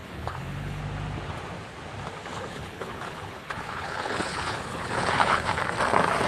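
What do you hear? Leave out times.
Toyota Prado SUV driving slowly over snow toward the listener and passing close by: a low engine hum.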